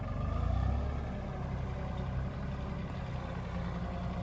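New Holland TC30 compact tractor's small three-cylinder diesel engine running steadily as the tractor drives across rough dirt, growing a little louder about a second in.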